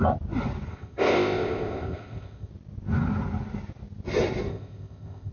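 A man's faint, slow breathing, several breaths in and out, while he holds a deep backbend (wheel pose).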